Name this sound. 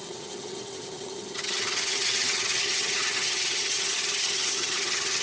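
drum sander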